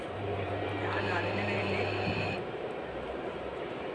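Induction cooktop humming as it cycles on for about two seconds, a low hum with a faint high whine, then cutting off.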